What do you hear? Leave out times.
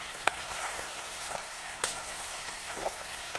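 Fish sizzling as it is stir-fried in a metal camping pot over a gas burner, with a steady frying hiss and a spoon clicking against the pot now and then as it is stirred.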